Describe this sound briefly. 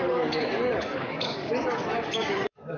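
Voices of people talking in the background, not close to the microphone, with a few light taps.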